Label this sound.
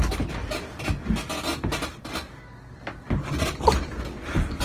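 handling noise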